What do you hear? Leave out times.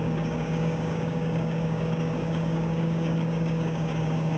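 Combine harvester with a 220 hp turbo diesel engine running steadily under load while cutting and threshing rice, a constant loud machine drone.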